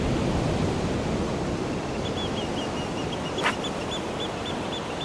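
Steady rushing noise of wind and water, with a faint high chirping repeating about three times a second from about two seconds in and a single sharp click midway.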